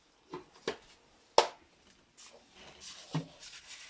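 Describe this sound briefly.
A Metabo WEV 11-125 Quick angle grinder, switched off, handled on a wooden table top: four short knocks as the tool is picked up and moved.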